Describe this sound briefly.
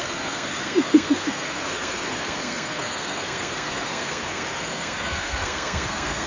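Waterfall pouring down a rock cliff into a pool: a steady rushing of falling water.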